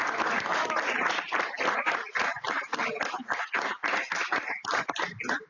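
Audience applauding: a dense patter of many hands clapping for about two seconds, then thinning to scattered separate claps that die away at the end.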